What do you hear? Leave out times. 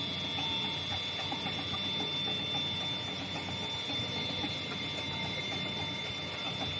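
Rotary forging press running: a steady, dense mechanical rattle with high whining tones, broken by a few sharp knocks.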